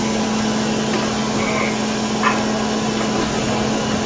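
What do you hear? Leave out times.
Class 52 steam locomotive on a turntable: a steady hum.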